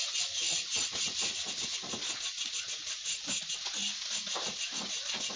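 A paint-soaked cloth rubbing red paint onto a wooden rail: a rhythmic rasping hiss of quick back-and-forth strokes, a few each second.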